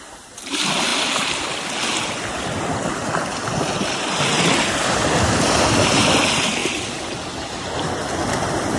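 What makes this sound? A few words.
ocean waves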